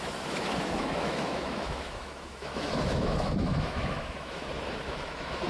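Small waves breaking and washing up on a sandy shore, with wind rumbling on the microphone; a louder, deeper rush comes about two and a half seconds in.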